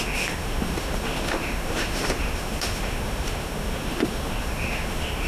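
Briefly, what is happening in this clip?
Dry wooden sticks and bamboo poles being handled at a stick pile, giving scattered sharp knocks and clicks.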